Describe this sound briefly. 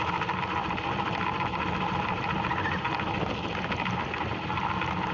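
Steady road noise of a bicycle rolling along a tarmac lane: tyre rumble with a constant hum, and a few sharp clicks.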